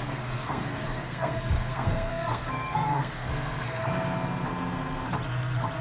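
Robo R2 3D printer laying down a raft: its stepper motors whine in short tones that jump in pitch with each move of the print head, over a steady low hum.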